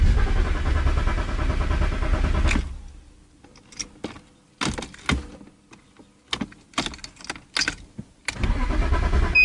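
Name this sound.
car engine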